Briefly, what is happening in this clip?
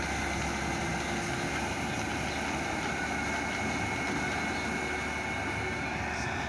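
New Holland 8050 combine harvester running steadily while unloading wheat, its engine and unloading auger going and grain pouring from the spout onto a pile.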